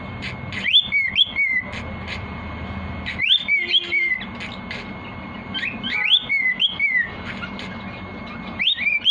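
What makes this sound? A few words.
cockatiel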